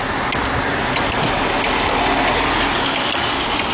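Gustav Becker pendulum wall clock ticking, a series of light clicks over a faint steady hiss.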